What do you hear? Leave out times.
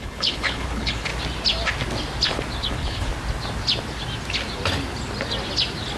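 Small birds chirping.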